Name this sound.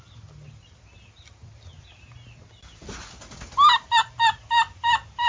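monkey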